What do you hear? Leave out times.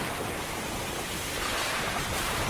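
Thunderstorm ambience: a steady rush of rain over a low thunder rumble, swelling several times.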